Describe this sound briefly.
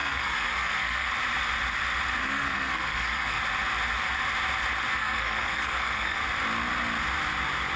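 Honda dirt bike engine revving up and down through the gears, with heavy wind rush on a helmet-mounted microphone.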